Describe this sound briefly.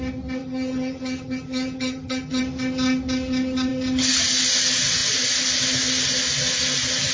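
A steady low hum with faint ticking.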